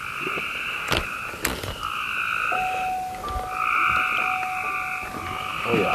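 A chorus of frogs calling at night: trilled calls about a second long, overlapping and answering one another without a break.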